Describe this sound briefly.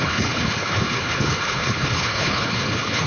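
A machine running steadily, with a constant high hum and irregular low knocks underneath.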